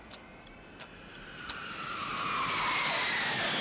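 A clock ticking, about three ticks a second, under a jet aircraft's engine whine. The whine swells steadily louder and its pitch falls as the plane passes.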